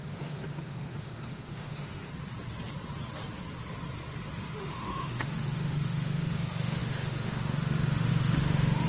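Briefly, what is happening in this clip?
Steady, high-pitched insect chorus droning on two unbroken tones.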